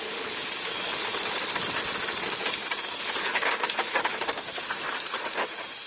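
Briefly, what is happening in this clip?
Wind rushing over the mic of a handlebar-mounted camera on a mountain bike riding down a dirt singletrack, with tyre noise and short rattles from the bike over the rough trail.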